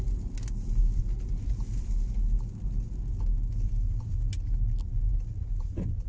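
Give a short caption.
Car cabin noise while driving on a wet road: a steady low rumble of engine and tyres.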